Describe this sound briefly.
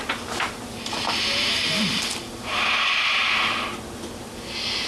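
A man breathing heavily through a Michael Myers mask: several long, noisy breaths.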